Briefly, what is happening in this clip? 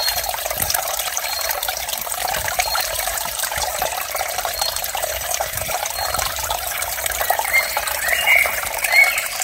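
Shallow water trickling steadily.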